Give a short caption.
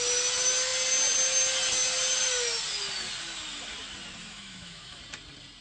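Handheld electric drill switched on, running at full speed with a steady whine that sags a little under load.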